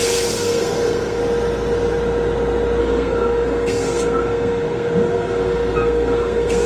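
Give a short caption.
M7 railcar toilet flushing: rinse water streams and swirls into the stainless-steel bowl over a steady hum.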